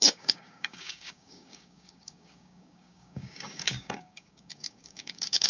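Small metal hardware clinking as bolts and spacers are handled and fitted onto an electric motor and its mount plate: a cluster of sharp clicks at the start, a brief scrape about three and a half seconds in, and more quick clicks near the end.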